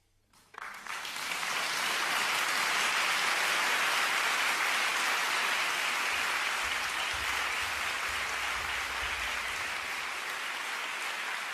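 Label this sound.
audience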